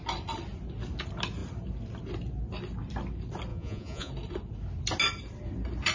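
Crunchy chewing of raw cucumber, a run of small crisp clicks, with one sharp clink of a utensil on a dish about five seconds in.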